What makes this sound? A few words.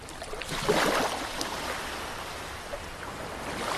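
ocean waves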